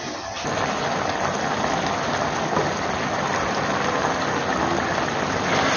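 Chicken pieces sizzling in a non-stick pan with the cooking water nearly boiled off: a steady frying hiss that starts about half a second in. It gets brighter near the end, where a wooden spatula starts stirring.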